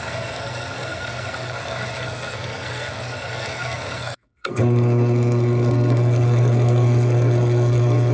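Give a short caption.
Small horizontal metal-cutting bandsaw running steadily as its blade cuts through 1/4-inch brass bar stock.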